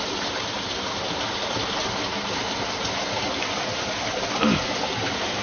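Water gushing steadily from a motor pump's outlet pipe into a tank beside the pond, the pump motor itself silent; a brief louder sound comes about four and a half seconds in.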